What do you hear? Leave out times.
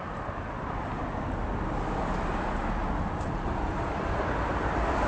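Road traffic on a wide multi-lane street: vehicles passing one after another, each swelling and fading over a steady low rumble.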